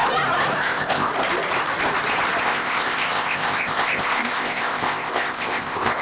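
Audience applauding, a loud, dense clapping that breaks out suddenly and holds steady.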